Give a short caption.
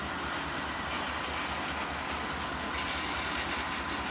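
CSX freight train rolling past: the diesel locomotives' low rumble eases off as they pull away, while the freight cars' wheels click over the rail joints now and then.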